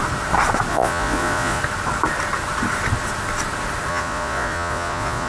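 Pieces of card stock handled and laid down on a table: faint rustling and a few light taps, the sharpest a little over half a second in.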